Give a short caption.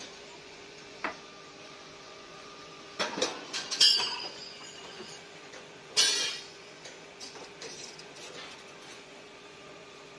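Spartan rebar bending machine running with a steady motor hum while a bundle of steel reinforcing bars is bent on its turntable, with loud metallic clanks and ringing rattles of the bars.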